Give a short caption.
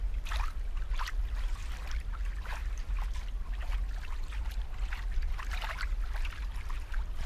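Water trickling and bubbling, with many small irregular splashes and drips over a steady low hum.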